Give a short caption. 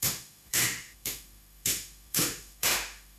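Magnetic rods snapping onto steel balls and onto each other.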